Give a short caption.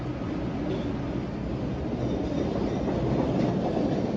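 MBTA Red Line subway train moving along an underground station platform.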